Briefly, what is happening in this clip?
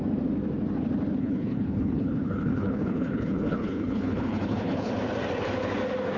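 Two GM class diesel-electric locomotives with EMD 567 two-stroke engines running light, their engine sound building as they approach and pass, with a wavering whine over the engine note.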